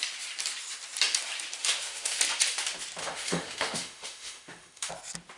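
Australian labradoodle puppy and cat scuffling at play, a quick run of scratchy rustles and taps on a wooden floor, busiest around the middle and easing off near the end.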